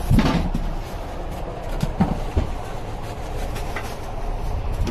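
Packaging being handled during an oven unboxing: bubble wrap crinkling and a polystyrene foam insert being pulled out of a cardboard box. There are a few sharp crackles, the loudest about half a second in, over a steady background hum.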